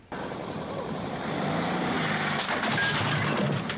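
A motor vehicle's engine running in a film soundtrack, starting suddenly a moment in and holding steady with a slight swell around the middle.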